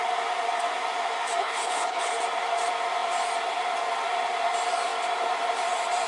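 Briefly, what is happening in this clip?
Paint spray gun hissing in short on-and-off bursts over a steady tone. The sound begins abruptly and holds at an even level.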